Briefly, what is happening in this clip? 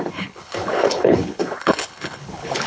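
Kayak paddle strokes.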